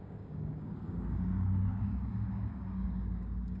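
A passing motor vehicle's engine rumble, with a low steady hum, growing louder about a second in and then holding.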